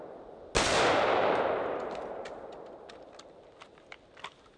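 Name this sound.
rifle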